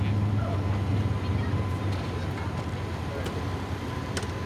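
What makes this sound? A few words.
engine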